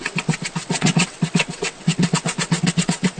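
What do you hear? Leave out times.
Black Sharpie marker scrubbing over the hollow plastic of a small blow mold in quick, small strokes as the boots are coloured black: a faint, rapid scratching.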